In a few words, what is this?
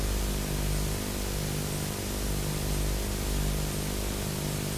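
tape hiss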